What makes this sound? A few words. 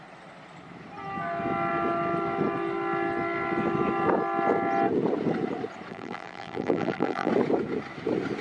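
train horn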